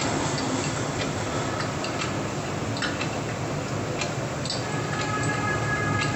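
Coffee dripping from a Kalita Wave dripper into the server below as the bed drains down: faint, irregular little drips and ticks.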